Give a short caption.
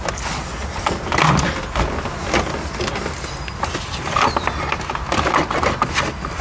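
Plastic centre console trim bezel of a C5 Corvette being pried and pulled loose: its clips pop and the plastic clicks and knocks.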